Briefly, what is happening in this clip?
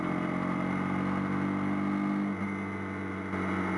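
AKT TT 250 Adventour motorcycle engine accelerating through the gears.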